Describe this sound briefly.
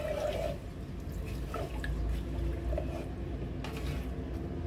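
Rice and yellow coconut-milk liquid sloshing and swishing as they are stirred with a plastic rice paddle in a rice cooker's inner pot, with a few light knocks and a steady low hum underneath.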